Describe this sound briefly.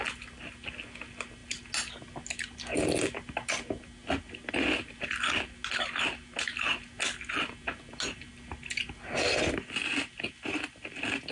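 Close-up crunching and chewing of French Toast Crunch, a crisp sweetened corn cereal, spooned from a bowl: a steady run of sharp, crackly crunches.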